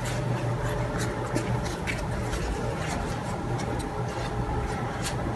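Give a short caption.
Thin, dry sheets of yufka dough crinkling and rustling as hands crumple and tuck them into a pan.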